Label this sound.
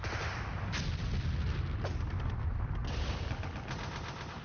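machine gun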